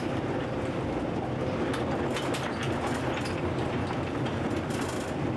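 Vintage electric tram running along its track, heard from inside the wooden saloon: a steady rumble of wheels on rail with scattered clicks and rattles.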